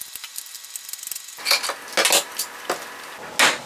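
Light clicks and knocks of 3D-printed plastic parts being handled and set down on a tabletop, starting about one and a half seconds in, the loudest knock about three and a half seconds in.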